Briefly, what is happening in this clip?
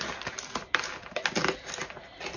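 Paper mailer envelope crinkling and rustling in the hands as it is opened and its contents pulled out, in short irregular bursts.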